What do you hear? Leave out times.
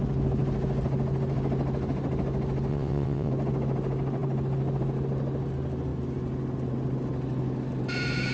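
A light helicopter's engine and rotor running steadily, heard from inside the cabin as it comes down to land, as a constant low hum.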